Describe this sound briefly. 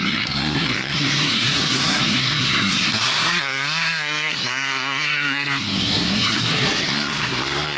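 Motocross bikes racing, their engines revving hard and dropping off again, the notes of several bikes overlapping, with the pitch sweeping up and down as riders pass.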